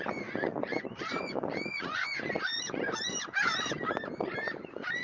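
A flock of birds calling together: a dense, unbroken run of short, overlapping calls, several a second.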